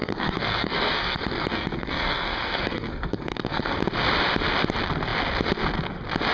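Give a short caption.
Fireworks display.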